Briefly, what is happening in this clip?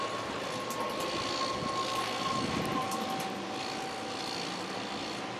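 Heavy diesel construction machinery running steadily, with a steady whine over the engine noise.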